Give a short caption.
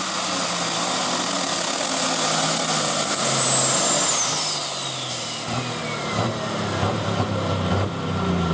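Turbocharged diesel pulling tractor making its pull under full load: the engine runs hard while a high turbocharger whine climbs and holds as a steady scream, the engine note slowly sagging as the sled bears down.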